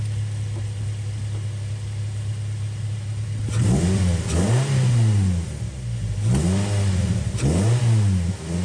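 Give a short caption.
Mazda MX-5's four-cylinder engine idling steadily.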